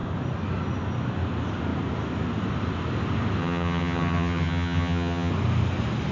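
Steady low rumble of outdoor background noise with a light hiss on top, like distant road traffic, swelling slightly about three and a half to five and a half seconds in.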